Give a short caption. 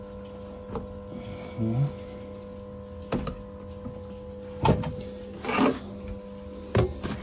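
Hand tools and small metal parts clicking and rattling in scattered bursts as bolts and fittings are undone in a car's engine bay, over a steady hum.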